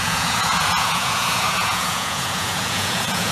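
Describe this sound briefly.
Jet suit's small jet turbines running with a loud rush and a high whine as the wearer flies in and lands.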